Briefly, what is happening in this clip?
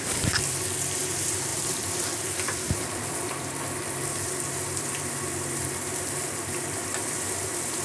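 Sliced onions sizzling in hot oil in a non-stick kadai as they fry toward golden, stirred with a wooden spatula.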